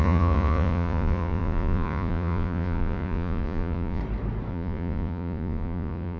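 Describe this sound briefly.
A car's engine and road noise heard from inside the cabin while driving slowly. The sound is a steady low rumble.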